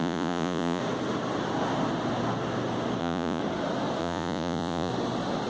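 Steady rushing noise of a metro platform with a train standing at it, its equipment running. A high hiss stops about five seconds in.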